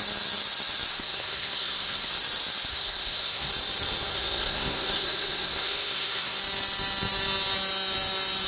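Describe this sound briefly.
Electric angle grinder with a thin disc grinding a steel blade strip, a steady high grinding noise.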